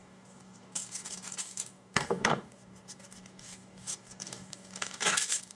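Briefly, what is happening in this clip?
Trading-card pack wrapper crinkling and tearing as a pack of Topps Co-Signers basketball cards is opened, in several short crackling bursts.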